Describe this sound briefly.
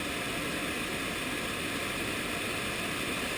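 Whitewater river rapids rushing over rocks below a bridge: a steady, even noise of fast-flowing water.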